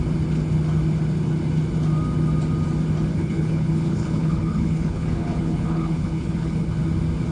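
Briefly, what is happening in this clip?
Steady cabin drone of a Boeing 737-700 taxiing in on its idling CFM56 jet engines, a constant low hum heard from inside the cabin.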